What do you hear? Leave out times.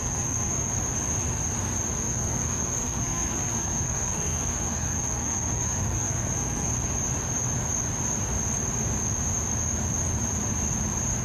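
Night insects, crickets, trilling without a break in one steady high-pitched chorus.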